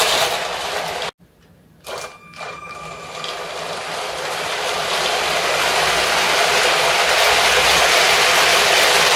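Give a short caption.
Lego City 60197 passenger train, ten wagons pulled by a single motor, running over plastic track: a rattling clatter of plastic wheels over the rails, full of fine clicks.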